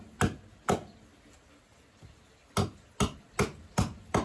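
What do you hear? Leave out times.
Hatchet chopping into a green-wood cup blank.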